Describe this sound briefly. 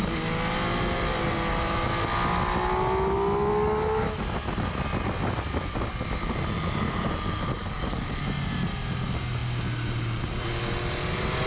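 MV Agusta F3 675's inline three-cylinder engine under way, its pitch climbing again and again as the rider accelerates, over steady wind and road rush on the microphone.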